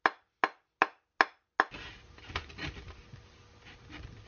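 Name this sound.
mallet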